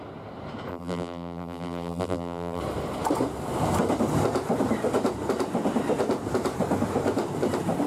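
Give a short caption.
A JR West KiHa 189 series diesel limited express train passing close by without stopping.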